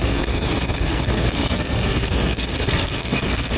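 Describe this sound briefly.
Stick (shielded metal arc) welding with a 7018 electrode: the arc burns with a steady, even hiss and crackle, without a break, as a cover pass is run along a horizontal groove weld.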